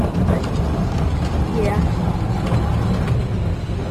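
Steady low rumble of outdoor background noise on a phone microphone, with faint voices of onlookers.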